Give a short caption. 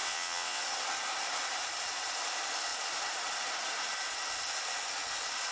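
Corded circular saw cutting into a 2x4 board.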